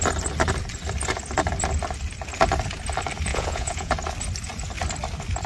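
Stroller wheels rolling over a dirt and gravel path, giving a rapid, irregular crunching and clicking, over a low rumble of wind on the microphone.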